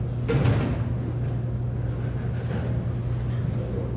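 Spatula stirring and scraping a thick flour and butter batter around a stainless-steel mixing bowl, with a louder scrape about half a second in, over a steady low hum.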